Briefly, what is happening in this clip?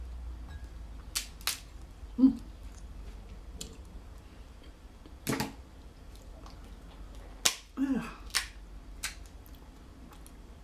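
Eating snow crab: chewing, with scattered sharp cracks and snaps of crab shell being pulled apart and wet smacks from licking fingers.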